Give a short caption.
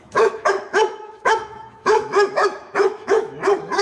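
A dog barking in runs of sharp, repeated barks.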